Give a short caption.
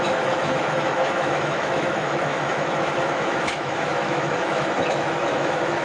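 Cincinnati No. 2 milling machine running, a steady mechanical whir of motor and gearing.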